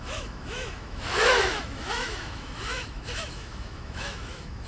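Diatone GT-M515 racing quadcopter's brushless motors and three-blade propellers whining in the distance, rising and falling in pitch with each throttle blip, one or two swells a second; the loudest comes about one and a half seconds in. A low wind rumble underneath.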